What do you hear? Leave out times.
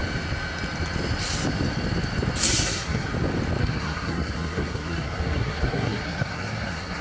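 Diesel-electric freight locomotives rumbling as they roll slowly in on a grain train, with a faint steady whine over the engine noise.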